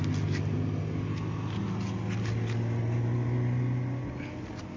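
Yamaha Mio i 125 scooter's single-cylinder engine running at idle, a steady low hum that drops away about four seconds in, with a few light clicks over it.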